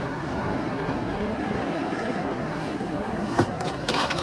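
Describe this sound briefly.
Steady rush of surf on the shore, with wind buffeting the microphone.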